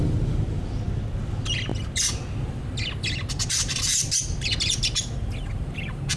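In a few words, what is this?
budgie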